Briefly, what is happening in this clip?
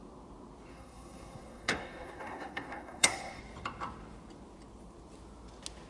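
Sharp metal clicks and clinks as drill-bit holders are pushed into the spindles of a multi-spindle hinge drilling machine.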